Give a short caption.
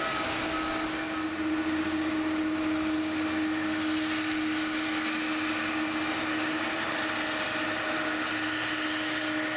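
Jet engines of a Boeing 777-300 airliner running at taxi power: a steady rushing noise with a constant whine on top, the whine dropping away late on.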